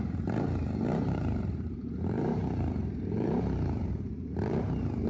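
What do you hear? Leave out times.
Indian Scout Bobber's V-twin running through a full aftermarket exhaust system, revved up and down again and again, with many sharp pops over its deep rumble.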